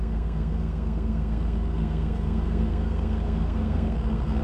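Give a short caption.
Heavy engine of harvest machinery, such as a combine harvester or tractor, running steadily.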